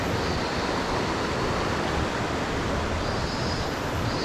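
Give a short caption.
Steady rush of flowing stream water.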